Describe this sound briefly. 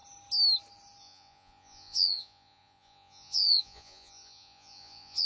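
Female white-eye (chim khuyên mái) calling.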